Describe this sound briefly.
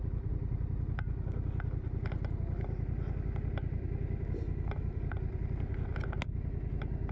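Motorcycle engine running at low speed with a steady low thrum.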